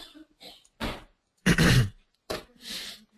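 A man's voice making a few short sounds without clear words, the loudest about one and a half seconds in.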